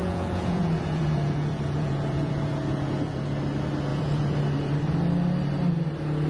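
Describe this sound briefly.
Car engine and exhaust droning steadily, heard from inside the cabin while cruising on the highway at night, over road noise.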